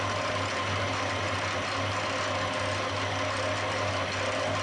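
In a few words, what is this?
milling machine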